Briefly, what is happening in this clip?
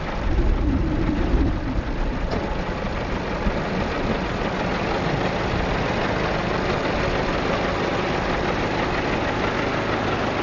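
Scania P380 truck's diesel engine idling steadily.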